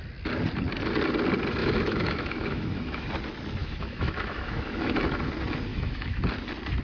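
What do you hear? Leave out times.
Mountain bike riding fast down a dirt trail: constant wind buffeting the microphone, tyres rumbling over the dirt, and the bike rattling and knocking over bumps.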